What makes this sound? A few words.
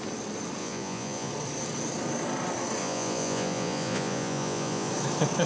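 store ambience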